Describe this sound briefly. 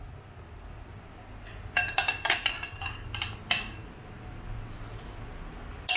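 A stainless steel ladle clinking against a glass bowl and the rim of a steel pot as pork ribs are scooped and tipped into curry.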